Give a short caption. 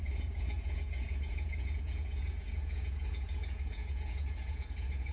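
A 350 Chevrolet V8 idling steadily, heard close under the truck by its MagnaFlow dual exhaust.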